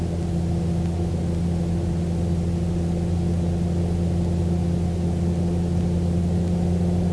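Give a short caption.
Magni M24 gyrocopter's engine and pusher propeller droning steadily in cruise flight: a faint, even, low hum with a few constant tones and no change in pitch.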